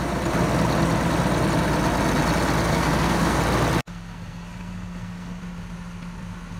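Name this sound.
bulldozer engine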